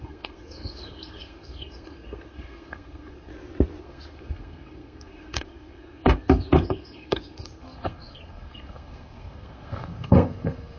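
A cluster of four or five sharp knocks about six and a half seconds in: a wooden paddle striking a large metal pot while peach juice is stirred in it. One more loud knock comes near the end, and small birds chirp with short falling calls between them.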